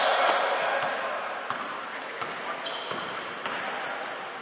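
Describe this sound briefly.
Basketball game play in a reverberant gym: a ball bouncing on the court, short high sneaker squeaks, and players calling out indistinctly.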